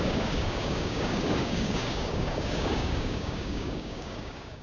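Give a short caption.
Sea water rushing and splashing around a sailing yacht's bow as it punches through waves, with wind buffeting the microphone.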